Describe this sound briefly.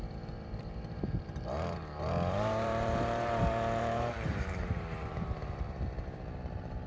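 A brush cutter engine driving a mini tiller (rotavator) attachment drops from high revs to a low idle.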